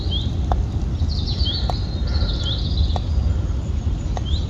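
Small birds chirping in short, high calls repeated several times, over a low steady background rumble, with a faint tick about once a second.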